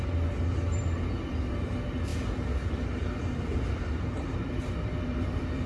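Intermodal freight train's container and pocket wagons rolling past steadily: a low rumble of wheels on rails, with a few faint clicks.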